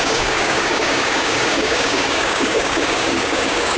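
Water running in a faint, steady trickle from a supply valve just opened over a plastic fish-breeding vat.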